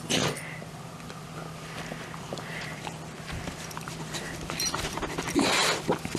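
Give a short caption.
Miniature schnauzer sniffing and snuffling right at the microphone.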